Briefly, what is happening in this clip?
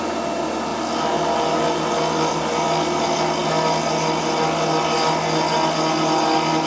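Bridgeport CNC milling machine running with a steady hum of several tones.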